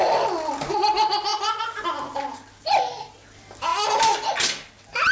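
Baby laughing hard in several bouts, ending in a high-pitched squeal near the end.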